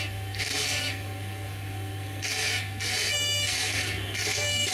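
RC helicopter tail rotor servo whirring in a series of short bursts, about seven, as it drives the tail pitch slider near full travel, over a steady low hum.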